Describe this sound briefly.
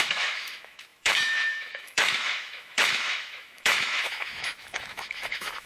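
Pistol shots fired in quick pairs at competition pace.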